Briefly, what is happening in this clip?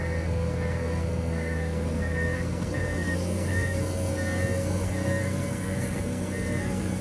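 Amphibious long-reach Komatsu excavator with its diesel engine running steadily and its travel alarm beeping in an even, repeating rhythm as it crawls on its pontoon tracks.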